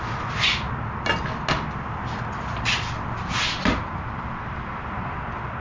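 A square being set and handled against a bare aluminium wing spar: a few short scrapes and one sharp click a little after three and a half seconds in, the loudest sound.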